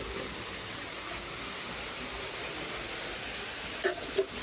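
Steady background hiss, then two sharp clicks about a third of a second apart near the end as a wooden-framed glass door is pushed open.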